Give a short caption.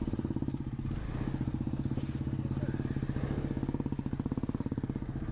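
A 250 cc KTM Duke's single-cylinder engine pulling at low speed over a rough dirt track.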